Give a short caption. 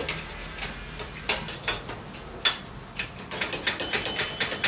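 Metal clicks and rattles from an old Royal manual typewriter's carriage and mechanism being worked by hand, coming in irregular bursts.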